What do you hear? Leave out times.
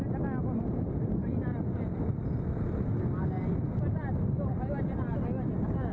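Steady, loud low rumble of a fishing boat at sea, with men's voices calling over it now and then.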